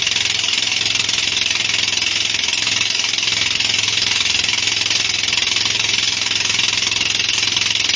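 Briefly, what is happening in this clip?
Tow boat's engine running steadily at speed, over a steady hiss of rushing water and wind.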